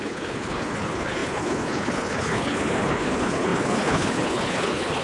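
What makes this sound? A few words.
ocean surf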